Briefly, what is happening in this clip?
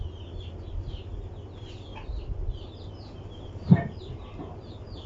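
Small birds chirping repeatedly in the background, with a few sharp clicks or knocks.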